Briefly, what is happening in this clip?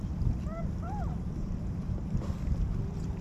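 Wind buffeting the microphone over water lapping around an inflatable boat, a steady low rumble.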